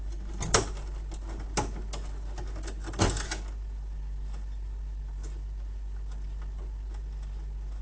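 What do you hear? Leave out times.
Scattered small clicks and taps as a wire harness is pressed into the plastic cable guides of a laser printer's chassis, over a steady low hum.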